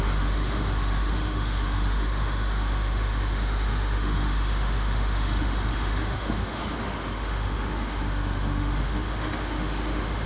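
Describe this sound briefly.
Komatsu hydraulic excavator's diesel engine running steadily while the machine breaks up stone masonry.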